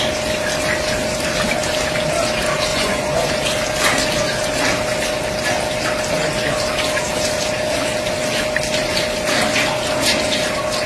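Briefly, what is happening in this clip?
Water pouring and splashing from cans on a slowly turning can wheel: a steady hiss of running water with scattered small clicks and drips. A steady tone sits under it throughout.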